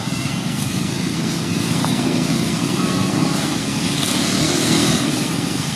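Low, steady rumble of a passing motor vehicle's engine, building to its loudest about five seconds in and then easing off.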